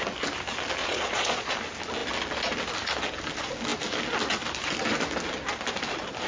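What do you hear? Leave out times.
Eleven-day-old miniature Australian Shepherd puppies nursing, with small squeaks, grunts and wet suckling clicks, and light rustling on the whelping pad.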